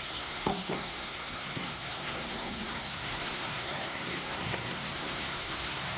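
Onions and garlic-chilli paste sizzling steadily in hot oil in a nonstick kadhai as they sauté, with a few faint ticks near the end.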